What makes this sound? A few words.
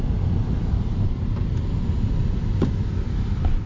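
air handler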